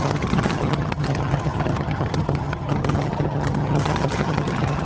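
Large aerial fireworks display with many shells bursting close together: a continuous rumble of booms with sharp cracks and crackling throughout.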